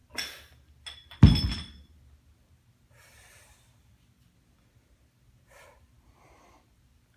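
A 17 lb sledgehammer is set back down on a rubber gym floor: a couple of light knocks with a short metallic clink, then one heavy thud about a second in, just after a short sharp breath. Faint breathing follows.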